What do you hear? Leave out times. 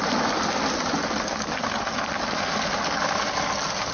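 Ping pong balls pouring from a plastic tub into a clear plastic jar and bouncing off the floor.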